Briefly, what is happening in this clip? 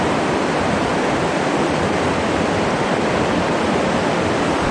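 Steady rush of a flowing river running over rocks.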